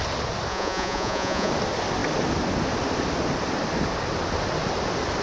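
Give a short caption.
Ocean surf washing up a sandy beach in a steady wash, with wind rumbling on the microphone.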